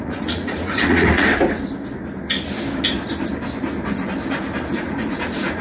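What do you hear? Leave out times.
A Rottweiler panting steadily during play, broken by about five short, louder sounds.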